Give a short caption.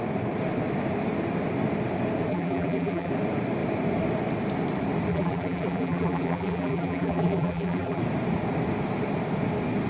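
Shinkansen passenger car running at speed, heard from inside the cabin: a steady rumble and rush of wheels on rail and air past the car body.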